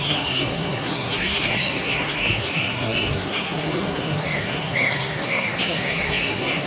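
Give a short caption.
Birds chirping and calling in a busy outdoor chorus over a low steady rush.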